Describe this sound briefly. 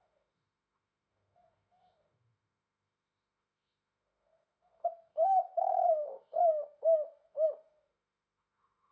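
Spotted dove cooing.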